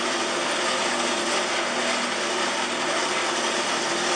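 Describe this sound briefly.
Wire wheel on a bench grinder spinning against a Stanley bench plane lever cap held to it, a steady scratching hiss over the motor's hum as it scrubs rust and old finish off the underside.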